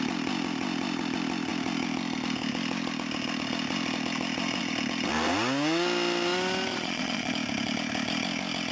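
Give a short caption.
Husqvarna 570 70cc two-stroke chainsaw with a 28-inch bar cutting down through a stack of split logs.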